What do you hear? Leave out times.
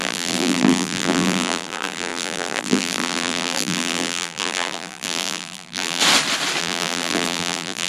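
Packaging being handled as a printer is unpacked: a plastic bag crinkling and rustling, polystyrene foam packing pieces rubbing, and irregular knocks and clicks.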